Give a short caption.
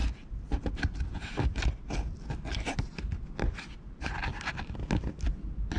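Push-on retaining clips being pressed down onto the plastic posts of a shift-boot trim panel: irregular small clicks, scrapes and creaks of plastic and leather being handled, with a few sharper clicks.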